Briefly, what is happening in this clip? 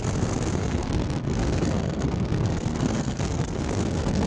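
2019 Suzuki V-Strom 650's V-twin engine running at a steady cruise, heard through heavy, steady wind rush on a helmet-mounted microphone.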